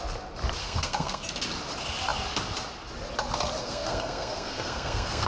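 Airsoft guns firing: scattered sharp clacks and pops, then near the end a rapid, even string of shots.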